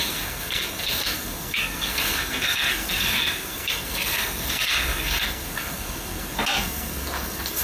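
Hands massaging a bare back: irregular rubbing, rustling and light taps of palms on skin, with one sharper click about six and a half seconds in.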